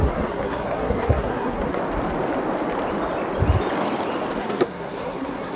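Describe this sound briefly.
Small stream water rushing steadily, with a few faint knocks over it.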